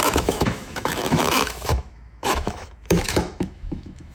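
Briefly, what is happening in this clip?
Foam clamshell takeout container handled and opened: a few short bursts of foam rubbing and scraping.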